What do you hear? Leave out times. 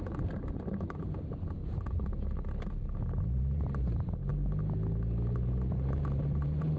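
Nissan Skyline DR30 RS Turbo's FJ20ET turbocharged 2.0-litre four-cylinder engine driving the car along.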